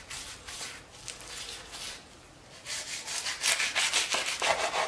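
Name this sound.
scraping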